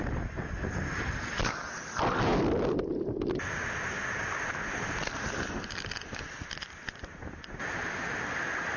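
Hurricane wind buffeting the microphone, with waves crashing. The sound changes abruptly at several cuts between clips.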